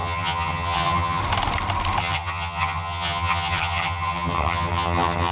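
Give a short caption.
A cross bike being ridden.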